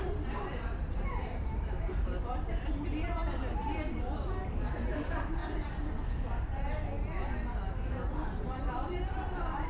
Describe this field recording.
cafe at Tivolski ribnik (Tivoli pond), ambience and city sounds, horns of trains, which can be heard all over town. (Sony PCM D50, DPA4060)